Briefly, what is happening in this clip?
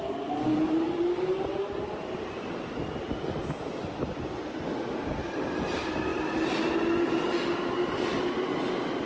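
London Underground 1996 Tube Stock train pulling away from the platform, its traction motors whining and rising in pitch as it accelerates.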